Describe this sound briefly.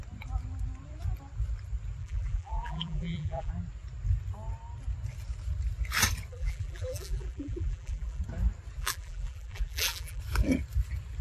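Macaques feeding.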